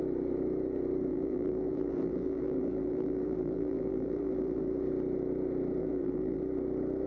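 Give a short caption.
Coleman CT200U mini bike's small single-cylinder four-stroke engine running at a steady pitch under throttle as the bike rides over snow.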